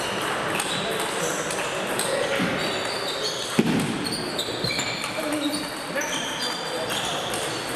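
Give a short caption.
Table tennis balls being struck back and forth in rallies: a steady scatter of short, high, pinging ticks of ball on bat and table from this and neighbouring tables. This plays under a murmur of voices in a large hall.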